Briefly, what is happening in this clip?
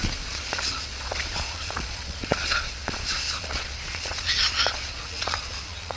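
Outdoor lakeside ambience: footsteps on a paved path with short animal calls, most likely birds, now and then over a steady low rumble.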